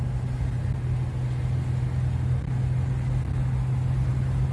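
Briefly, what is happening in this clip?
Car driving on a wet road, heard from inside the cabin: steady engine and tyre noise.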